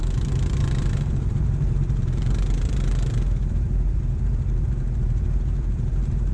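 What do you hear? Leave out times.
ATV engines: a steady, close engine drone under repeated bursts of revving from a quad stuck in a deep mud hole, its rider gunning it to spin the tyres and power it free.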